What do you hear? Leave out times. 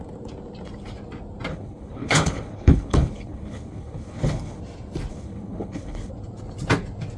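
Scattered knocks and bumps of a plywood box being handled and pushed into a wall opening from an aluminium ladder, over a steady outdoor background.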